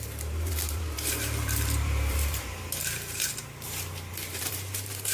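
Dry, hard fried crackers (kerupuk seblak) clicking and clinking against a spoon, a plate and a small plastic bag as they are scooped in for packing. Under it is a low rumble from a sleeve brushing close to the microphone, loudest for the first two and a half seconds.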